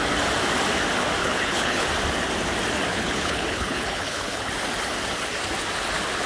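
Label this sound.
ocean waves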